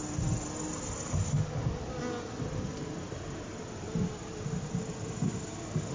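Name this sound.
insects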